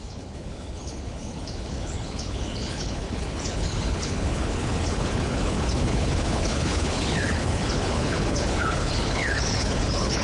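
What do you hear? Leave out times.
Birds chirping with many short, high calls over a steady rush of wind-like background noise.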